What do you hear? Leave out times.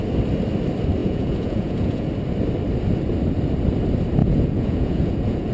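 Wind buffeting the microphone of a bicycle-mounted camera during a fast downhill ride.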